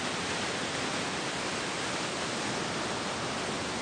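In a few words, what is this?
waterfall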